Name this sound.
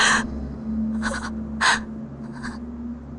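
gasp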